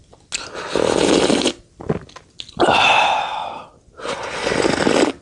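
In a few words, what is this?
slurping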